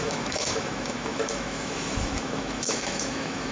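Sharp plastic clicks and taps as a power adapter is handled and pushed into a wall socket: two distinct clicks, about half a second in and just under three seconds in, with a few fainter ticks between.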